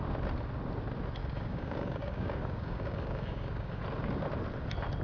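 Motorcycle riding along a dirt road: a steady rumble of the motorcycle's running and wind buffeting the microphone.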